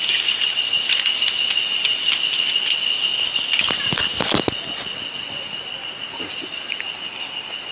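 Steady high-pitched insect chirring, with a quick cluster of three or four sharp clicks or knocks about halfway through.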